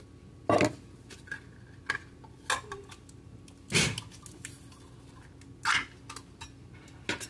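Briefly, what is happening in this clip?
Metal spoon scraping and clinking inside a tin can as thick condensed soup is scooped out.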